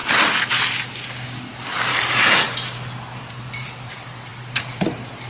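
Freshly sawn cedar boards sliding and rubbing as they are handled on the sawmill bed: two brief swishes, then a light knock about four and a half seconds in, over a low steady hum.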